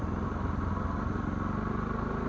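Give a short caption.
Motorcycle engine running while it is ridden along a dirt track, heard from the rider's seat.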